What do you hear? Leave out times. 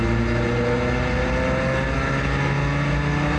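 Chevrolet Cavalier street stock race car's engine heard from inside the cockpit under racing load.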